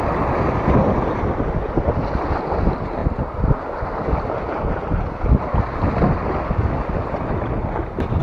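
Strong wind buffeting the microphone in uneven gusts over sea waves washing and breaking against shore rocks, with a few light clicks near the end.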